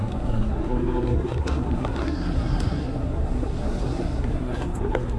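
Coach bus cabin heard from inside while driving: steady engine and road rumble with small rattles, and a faint whine that drops slowly in pitch over the first two seconds.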